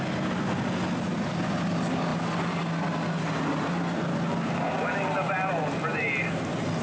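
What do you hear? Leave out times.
Late model stock car engines running at a steady low pitch on the track.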